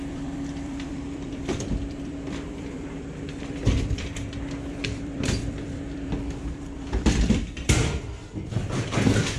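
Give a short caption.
Rusty metal wire cart knocking and clattering as it is handled and loaded into a cargo van's open sliding side door.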